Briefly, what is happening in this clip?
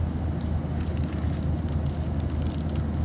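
Steady low drone of an airliner cabin in flight, engine and air-conditioning noise.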